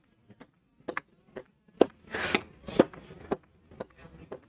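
Table-tennis ball clicking back and forth in a rally: light, sharp bounces on the table and paddle hits, roughly every half second.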